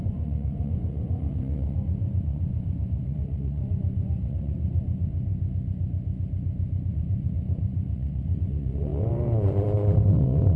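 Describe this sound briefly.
Subaru WRX's turbocharged flat-four engine running.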